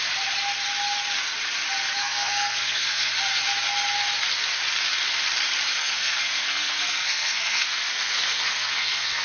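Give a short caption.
Battery-powered TrackMaster toy train running on its track.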